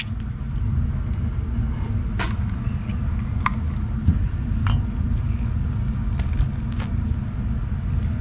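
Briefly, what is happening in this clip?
Screwdriver scraping inside a Yamaha XJ650 carburetor body.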